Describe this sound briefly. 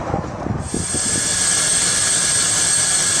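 Bentley Continental Supersports running flat out on ice.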